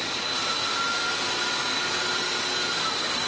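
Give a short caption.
Coil car mat production machinery running: a steady mechanical din with a constant high-pitched whine.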